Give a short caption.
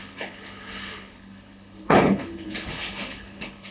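Kitchen handling noise at a counter.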